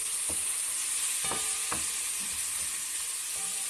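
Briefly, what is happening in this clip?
Sliced onions sizzling gently in hot oil in a wok, with scattered knocks.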